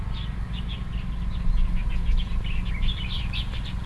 Zhiben, Taiwan - Sparrow
Traffic Sound, Birds singing, Sparrow, Binaural recordings, Zoom H4n+ Soundman OKM II ( SoundMap20140117- 4)
17 January, 13:41